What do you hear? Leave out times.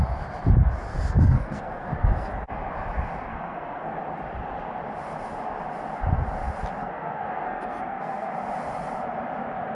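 Steady rushing noise.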